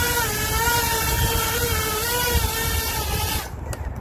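5-inch FPV quadcopter's DYS Sun-Fun 2306 brushless motors and props whining at a steady, slightly wavering pitch over a hiss. The sound cuts off sharply about three and a half seconds in as the quad is disarmed, followed by a few faint clicks.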